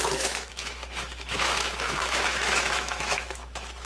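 Crinkling of plastic packaging as a poly mailer bag is handled and opened and a small plastic zip bag of parts is taken out, quiet and uneven.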